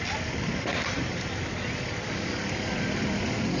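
Distant fireworks popping faintly a couple of times, the clearest about a second in, over a steady low rumble.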